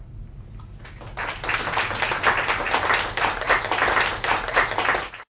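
Audience applause after a live band's tune ends: after a short hush it starts about a second in and cuts off abruptly near the end.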